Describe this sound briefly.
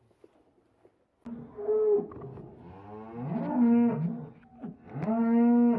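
A cow mooing.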